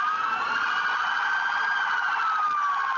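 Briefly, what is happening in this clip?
Police car sirens sounding during a pursuit, several overlapping.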